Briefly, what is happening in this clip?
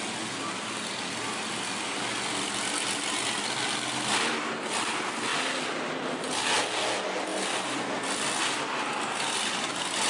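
Stinger monster truck's engine running loud and revving up and down repeatedly as the truck drives.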